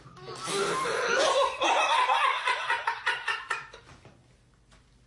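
A woman laughing hard in rapid pulses. The laughter builds about half a second in and dies away at about four seconds.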